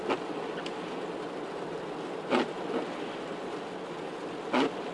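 Steady road and wind noise of a vehicle driving on a snow-covered highway, with three brief swishes about two seconds apart.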